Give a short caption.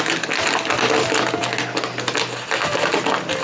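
A dog tearing and crinkling Christmas wrapping paper with its mouth: a dense, irregular crackling and ripping, with brief lulls.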